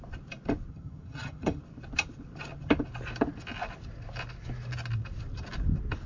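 Scattered small clicks, taps and scrapes of a hand fitting a bolt into a saddlebag mounting bracket up under a motorcycle's rear fender.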